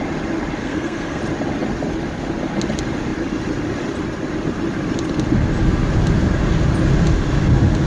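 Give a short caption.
A car driving, with steady road and engine noise.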